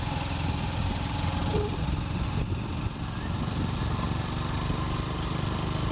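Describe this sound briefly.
A motor vehicle engine running steadily, loud and low-pitched.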